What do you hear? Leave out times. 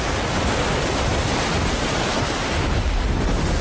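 A U-boat surfacing: a loud rushing hiss of its ballast tanks being blown.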